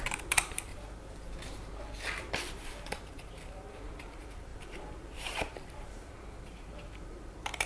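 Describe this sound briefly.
Scissors cutting through a sheet of thin grey card, a series of sharp snips coming in several runs with short pauses between them.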